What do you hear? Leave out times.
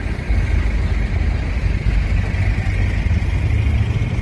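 Heavy road traffic alongside: car and truck engines running in congested lanes, a steady low rumble.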